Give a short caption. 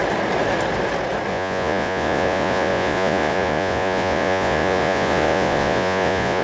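Steady rain falling onto glass.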